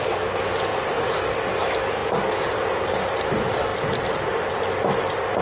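Wooden spatula stirring a moist vegetable masala in a kadhai, with soft frying sounds over a steady hum. The spatula knocks against the pan a few times: loudest about two seconds in, then twice near the end.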